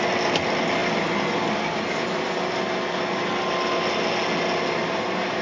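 Cam grinding machine running, its grinding wheel spinning with a steady motor hum. A high hiss of grinding and coolant drops away right at the start, and a single click follows about half a second in.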